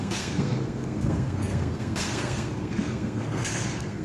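Ghost train ride car rolling along its track with a steady low rumble, with several brief noisy surges over it.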